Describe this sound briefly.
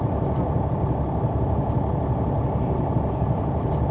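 Caterpillar C-9 ACERT diesel engine of a Neoplan AN459 articulated bus running steadily, heard from the back of the passenger cabin. It drones at an even pitch and level throughout.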